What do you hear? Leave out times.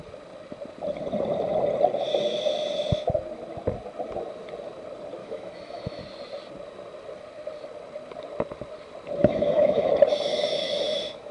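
A scuba diver breathing through a regulator underwater.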